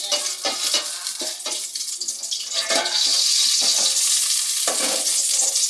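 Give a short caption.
Ginger frying in a stainless steel pot, stirred with a utensil that clicks and scrapes against the metal.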